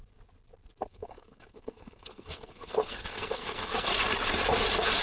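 Freshly added onions and green chillies sizzling in hot oil in a frying pan, the sizzle starting faint and growing steadily louder, with scattered light clicks and scrapes of a silicone spatula stirring them against the pan.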